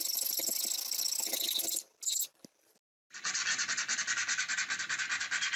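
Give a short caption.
Sandpaper rubbed by hand over a steel axe head in quick, short back-and-forth strokes, scouring off rust.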